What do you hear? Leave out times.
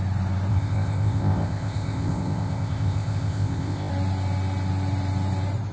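JCB 380 tracked excavator's diesel engine running steadily under load with a low drone while it carries a heavy marble block in its bucket.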